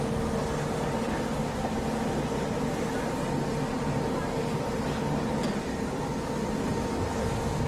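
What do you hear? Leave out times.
Steady mechanical hum and whine from a standing locomotive at a station platform, with a low rumble and a few faint clicks. Background voices are mixed in.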